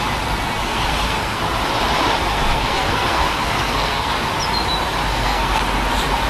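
Steady outdoor background noise, a low rumble with hiss, with a faint short high chirp about four and a half seconds in and a faint click near the end.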